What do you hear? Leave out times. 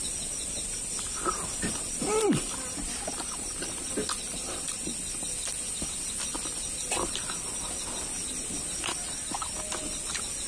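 Close-up mouth sounds of eating pig trotter by hand: chewing, lip-smacking and sucking meat off the bone, in scattered short smacks and clicks.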